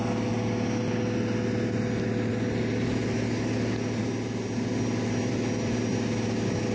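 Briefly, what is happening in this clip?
Aust-Mech 100-foot by 14-inch Tubeveyor grain conveyor and its Cross Sweep running steadily under load, retrieving grain at about 7 tonnes a minute: an even engine-and-machinery drone with a constant low hum and a broad hiss over it.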